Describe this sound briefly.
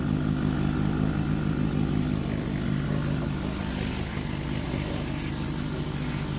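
Small petrol engine of a portable pressure-washer pump running steadily.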